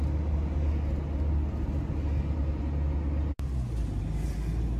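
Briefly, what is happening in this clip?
Steady low rumble of a motorhome's engine and tyres on the road, heard from inside the cab while driving.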